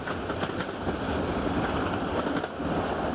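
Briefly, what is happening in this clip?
Train wheels running at speed on the rails, heard from an open coach window: a steady rumbling with a rapid, irregular clickety-clack of wheels over rail joints.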